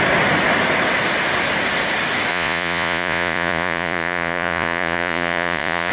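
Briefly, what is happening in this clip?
Low sea waves breaking and washing up the shore.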